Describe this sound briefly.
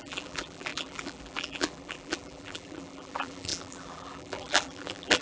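Close-miked chewing of a mouthful of kimchi fried rice and kimchi.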